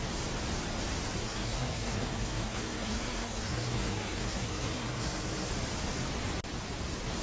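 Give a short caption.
Television static: the steady hiss of white noise from an analogue TV tuned to a channel with no signal.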